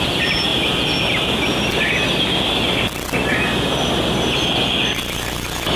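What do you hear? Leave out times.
Woodland ambience.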